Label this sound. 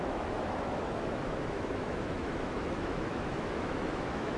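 ocean waves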